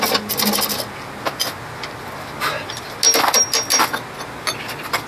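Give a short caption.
Hand tool worked against the rusted rear hub and leaf-spring hardware of an old E-Z-GO electric golf cart: bursts of rapid metallic clicking.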